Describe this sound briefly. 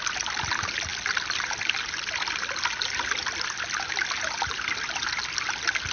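A small creek trickling over a tiny waterfall.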